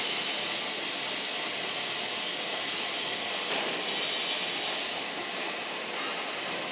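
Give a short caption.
Drive motor and gearing of a column-and-boom welding manipulator running as the boom is moved, a steady mechanical whir with a high whine.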